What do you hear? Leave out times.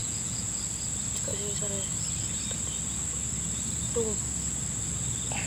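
Insects droning steadily at one high pitch over a low background rumble, with a few faint short calls scattered through.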